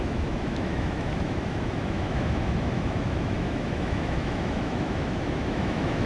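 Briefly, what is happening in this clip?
Thunderstorm rain and wind, a loud steady rush.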